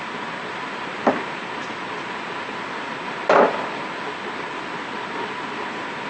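Two sharp knocks about two seconds apart, the second louder, inside a quiet parked car's cabin, over faint hiss and a thin steady high tone.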